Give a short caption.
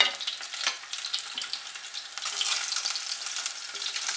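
Rohu fish pieces sizzling and crackling as they shallow-fry in hot oil in a nonstick pan, turned over with a slotted wooden spatula.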